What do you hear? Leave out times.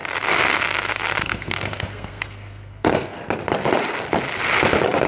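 Fireworks display.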